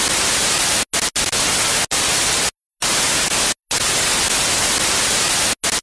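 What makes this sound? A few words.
static noise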